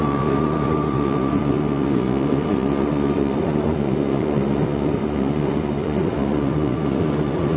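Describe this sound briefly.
Two-wheeler engine running steadily at cruising speed.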